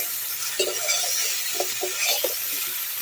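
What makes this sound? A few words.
stirring wok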